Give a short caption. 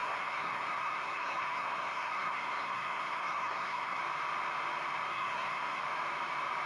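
Heat gun running on its cool setting, a steady even blower hiss.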